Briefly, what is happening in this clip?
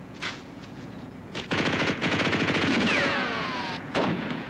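Automatic gunfire from Thompson submachine guns in a firefight.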